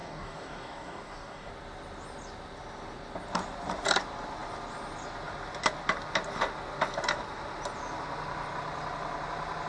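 Steady engine-like hum in the background, with a run of sharp clicks: two about three and a half seconds in, then six or seven more at a quick, uneven pace from about five and a half to seven and a half seconds in.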